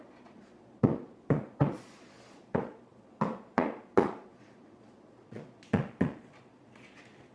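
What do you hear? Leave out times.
A mallet knocking on rigid-core luxury vinyl planks to seat their click-lock joints. There are about eighteen sharp knocks in irregular runs of two to four.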